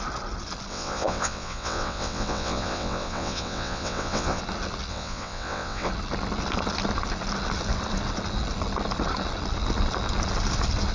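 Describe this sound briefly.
Mountain bike rolling downhill on a dirt singletrack: tyres crackling over dry leaves, grass and loose stones, with many sharp clicks and knocks as the bike rattles over rough ground.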